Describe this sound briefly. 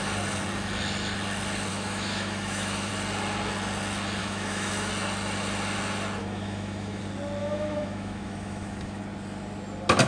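Hot air rework station blowing hot air onto a phone circuit board to melt the solder under a power IC so it can be lifted.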